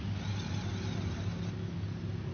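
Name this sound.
RC car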